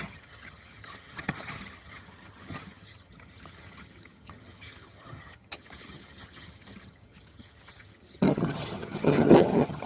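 Clothing and sleeping-bag fabric rustling as someone pulls on warm layers in a small shelter, soft and scattered at first, then much louder and continuous near the end.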